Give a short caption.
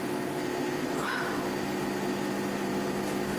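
A steady low electric hum.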